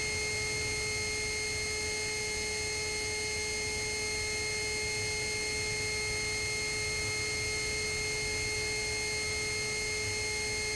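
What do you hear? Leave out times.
Electric ducted fan of a small RC jet (GWS 64 mm fan on a Cyclone Power CP400 brushless motor) whining steadily in flight, with rushing air underneath.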